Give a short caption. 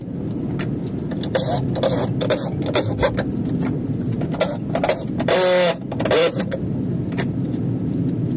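Steady low rumble under scattered knocks, clicks and scrapes of work on wall framing and insulation batts.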